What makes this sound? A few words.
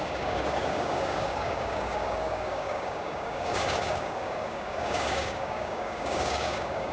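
diesel locomotive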